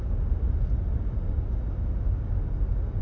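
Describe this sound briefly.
Steady low rumble of a vehicle's engine and tyres driving on a snow-covered highway, heard from inside the cabin.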